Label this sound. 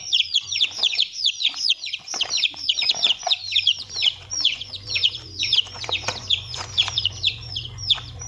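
chick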